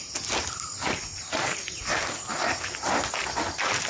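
Footsteps on a packed dirt yard, a brisk walk at about two steps a second.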